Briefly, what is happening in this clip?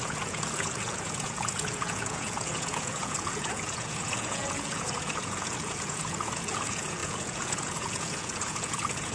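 Small tiered faux-wood stump fountain with water trickling and splashing steadily down its ledges into the basin.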